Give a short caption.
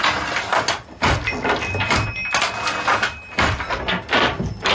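Wooden handloom with a Jacquard machine weaving linen damask: a steady, busy run of wooden clacks and knocks from the working loom, with short high squeaks now and then.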